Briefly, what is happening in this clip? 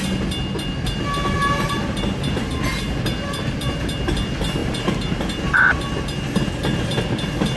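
Freight train of tank cars rolling past at a grade crossing: a steady rumble of steel wheels on rail with a clickety-clack of the trucks over the rail joints, and brief squeaks now and then.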